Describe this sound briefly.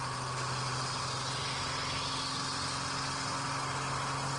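MX2 aerobatic plane's piston engine and propeller heard from the cockpit, running with a steady drone over rushing airflow during aerobatic manoeuvres.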